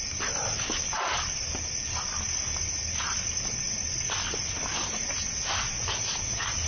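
Footsteps crunching irregularly through dry fallen banana leaves, the loudest step about a second in, over a steady high chorus of night insects such as crickets.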